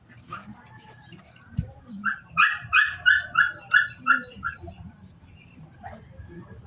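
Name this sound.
dog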